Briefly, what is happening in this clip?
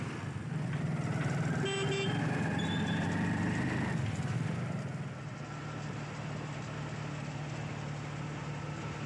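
Motorcycle engine of a three-wheeled mishuk passenger vehicle running on the move.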